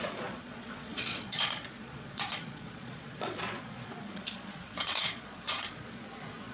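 Metal valve spring retainers clinking as they are handled and set onto the valve springs of a Mazda Miata 1.8L cylinder head: about ten irregular light metal clinks, the loudest about three-quarters of the way through.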